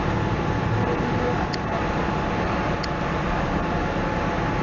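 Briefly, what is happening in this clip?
Steady low background noise with a faint steady hum, and four short sharp mouse clicks spread over the stretch.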